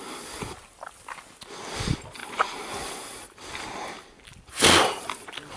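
Dry blackthorn scrub rustling and twigs snapping in scattered sharp clicks as someone pushes through it on foot, with one loud rustle about five seconds in.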